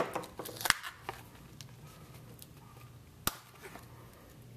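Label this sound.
scissors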